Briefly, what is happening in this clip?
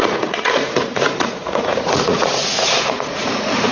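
Cardboard packaging being handled: a retail box and its inner cardboard sleeve pulled off a carry case and moved about, giving many sharp knocks and taps.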